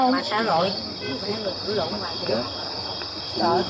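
Indistinct chatter of diners' voices, over a steady high chirring of crickets.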